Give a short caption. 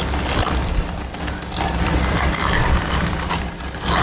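Thin plastic bag crinkling and rustling faintly in short, scattered bursts as meatballs are tipped out of it into a plastic bowl.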